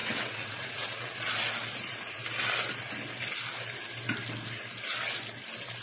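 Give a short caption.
Curry gravy sizzling in a pan over high heat as it is stirred with a spatula, the hiss swelling a few times as the pieces are turned, while the yogurt and vinegar liquid cooks off. A low steady hum runs underneath.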